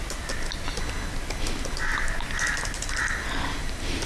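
Typing on a computer keyboard: scattered light keystroke clicks at uneven intervals.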